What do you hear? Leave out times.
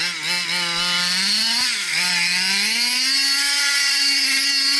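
Small two-stroke petrol engine of an HPI Baja 5 RC buggy running with a high buzz, revved up and down over and over.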